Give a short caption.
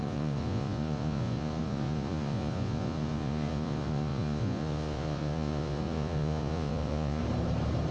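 Steady engine and road noise inside a moving city transit bus.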